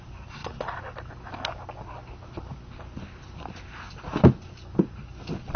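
Dogs scuffling in play on a carpet, with padding paws and several dull thumps in the second half.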